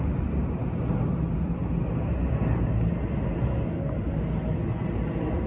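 Steady low rumble of jet airliner engines from the runways, with no distinct events.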